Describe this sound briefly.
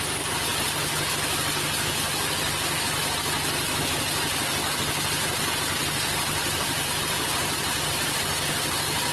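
Sawmill's engine running steadily at a constant speed, driving the saw with no change in pitch.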